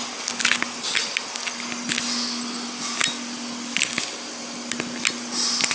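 A faint steady low hum that breaks off briefly about three and a half seconds in, with about a dozen sharp, irregular clicks and taps over it.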